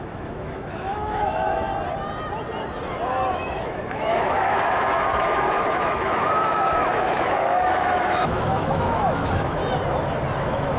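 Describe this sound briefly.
Football game crowd noise.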